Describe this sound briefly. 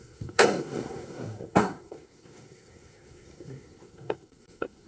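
Handling noise as a painting is turned on its pivot: a brief rustle.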